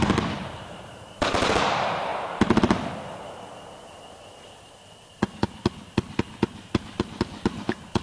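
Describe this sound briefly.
A 500-gram aerial repeater cake firing.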